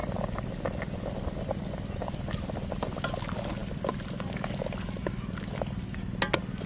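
Soup boiling in a stainless steel stockpot: a steady low bubbling with many small pops, and a couple of sharper clicks near the end.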